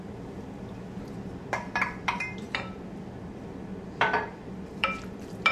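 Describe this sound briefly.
A wooden spoon stirring a chopped shrimp and vegetable mixture in a glass bowl.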